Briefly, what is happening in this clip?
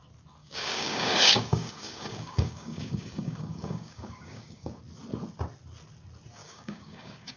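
Soap-soaked sponge squeezed by hand.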